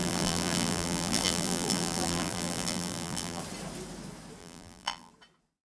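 Teppanyaki griddle sizzling, with a few light clinks of dishes and cutlery, fading out over the last few seconds; one last sharp clink comes just before it ends.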